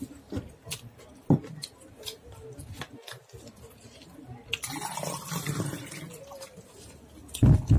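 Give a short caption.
Fingers wiping the last dal off a stainless steel plate and being licked clean.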